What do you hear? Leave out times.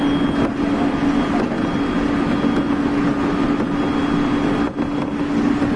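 Cabin noise of a moving electric train on the Tohoku Main Line: a steady running rumble of wheels on rails with a constant low hum, and a few short clicks here and there.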